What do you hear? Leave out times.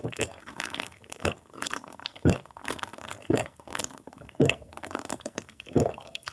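Close-miked eating and tabletop handling sounds.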